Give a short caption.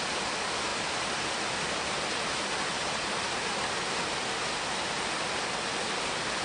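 Whitewater of a steep waterfall and rapids rushing steadily, an even, unbroken noise.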